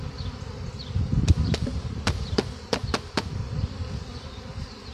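A swarm of honeybees buzzing as they are shaken out of a plastic bee package into a hive, with a quick run of about seven sharp knocks from the package being jarred partway through.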